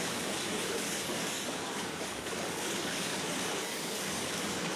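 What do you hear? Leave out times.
Flatcars of a loaded continuous-welded-rail train rolling past, a steady noise of steel wheels running on the track.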